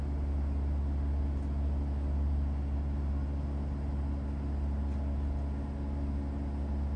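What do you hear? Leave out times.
Airport apron bus cabin: the engine and drivetrain give a steady low drone, mixed with road noise, as the bus drives.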